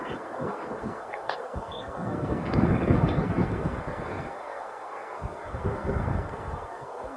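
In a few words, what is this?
wind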